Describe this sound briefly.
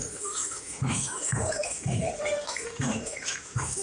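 Chorizo sausages frying in oil in a steel wok: a steady sizzle with irregular pops and crackles of spattering fat.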